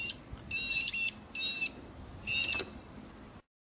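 Brolgas calling: four loud, high calls over a faint outdoor background, the last ending about three seconds in. The sound then cuts off suddenly.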